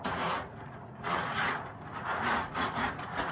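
A large sheet of chart paper is lifted and flipped over the top of an easel pad, rustling and crinkling. There is a short rustle first, then a longer uneven run of rustling.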